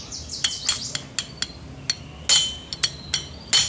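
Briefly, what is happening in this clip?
Metal tools and small steel parts clicking and clinking against a motorcycle cylinder head while its valves are removed with a valve spring compressor.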